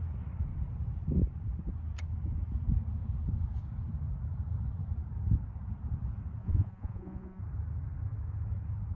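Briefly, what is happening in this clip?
Wind blowing across the microphone: a steady low rumble throughout.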